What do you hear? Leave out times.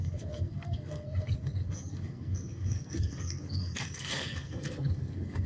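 Goats and a baby macaque feeding on leafy green branches: scattered rustling of the leaves and a few sharp clicks.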